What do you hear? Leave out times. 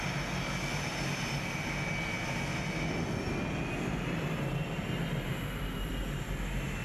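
Twin jet engines of a Blue Angels F/A-18 running at taxi power as the jet rolls past: a steady rush with a thin high whine that sags a little in pitch and comes back up.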